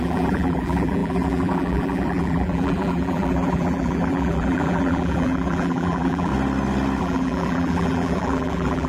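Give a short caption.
Massey Ferguson 185 tractor's diesel engine running steadily under load as it pulls a rotary puddler through a flooded paddy field.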